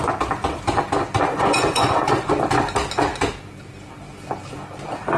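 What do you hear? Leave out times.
Wire whisk beating pancake batter in a glass bowl: rapid clicking and scraping against the bowl in two stretches with a short pause between.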